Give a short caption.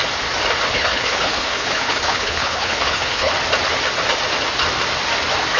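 Steady hurricane rain, a constant even hiss with scattered single drops ticking on a surface.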